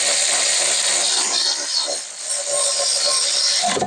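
Cordless electric ratchet running loaded for about four seconds, driving in a rear brake caliper bracket bolt, with a brief dip partway through; it cuts off suddenly as the bolt seats.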